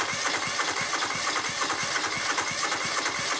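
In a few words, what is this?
engine starter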